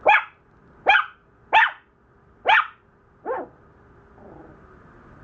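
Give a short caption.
Maltese puppy barking in complaint.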